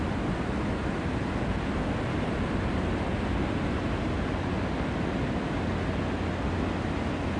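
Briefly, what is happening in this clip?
Steady rushing noise of ocean surf breaking along a beach, an even wash with no separate wave crashes standing out.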